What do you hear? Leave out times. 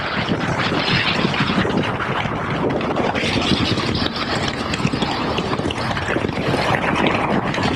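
Onboard sound of a KTM 1290 Super Adventure S motorcycle underway: a steady rush of wind and road noise with the engine running underneath.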